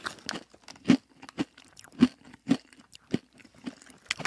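Crunchy granola being chewed close to a microphone, about two crunches a second.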